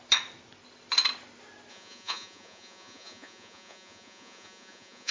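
Kitchen dishes and utensils clinking: a handful of short, sharp clinks, two of them close together about half a second in and another pair near the end.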